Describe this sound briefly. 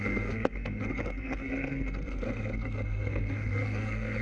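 Racing kart's two-stroke engine running at low, wavering revs during a crash off the track, with a few knocks.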